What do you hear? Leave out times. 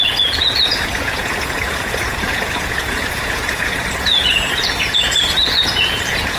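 A small stream trickling steadily.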